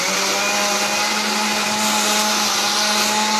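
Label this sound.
mixer grinder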